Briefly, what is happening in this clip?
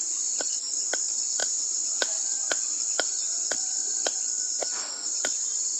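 A steady, high-pitched chorus of insects drones on throughout, with irregular sharp knocks and taps scattered through it.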